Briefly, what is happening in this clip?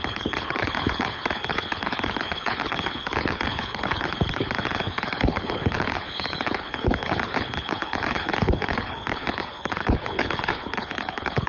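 Fireworks finale barrage: continuous rapid popping and crackling from many shots going off at once.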